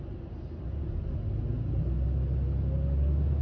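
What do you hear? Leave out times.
Mitsubishi Fuso Aero Star city bus heard from inside the cabin: its diesel engine and road noise run steadily.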